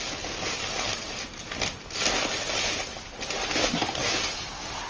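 Paper rustling and crinkling in uneven surges as scrapbook paper packs are handled and leafed through, searching for one pack.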